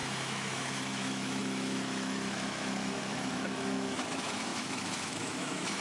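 Small engine of a powered lawn mower running steadily as it is pushed across the grass, its note shifting about three and a half seconds in.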